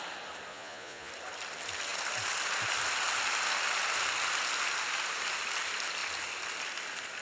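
A large audience laughing and applauding. It swells about two seconds in and dies away toward the end.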